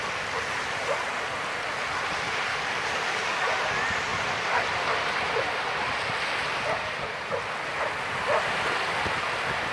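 Small waves breaking and washing up a sandy shore: a steady rushing surf. Brief high squeaky calls sound over it every second or so.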